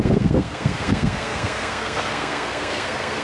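Low rumbling buffeting, like wind on the microphone, for about the first second and a half, then a steady hiss of background noise.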